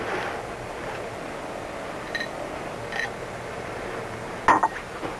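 A small glass object being handled on a tiled countertop: two light clinks with a short ring about two and a half and three seconds in, then a sharper double knock near the end as it is set down or lifted.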